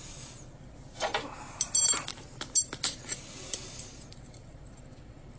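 Light metallic clinks and knocks of small metal parts and tools being handled, bunched between about one and three seconds in, one with a short bright ring. After that only a few faint ticks.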